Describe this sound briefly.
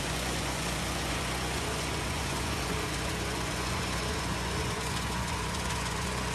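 Small single-cylinder engine of a 4LZ-0.3 walk-behind rice harvester running steadily under load as the machine cuts standing rice.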